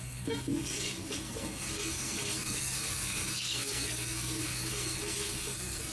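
Water poured from a steel bowl into a hot iron kadai of frying goat meat and potatoes, the pan giving off a steady hiss.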